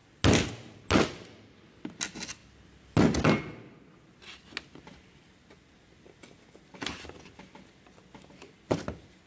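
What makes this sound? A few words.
workbench knocks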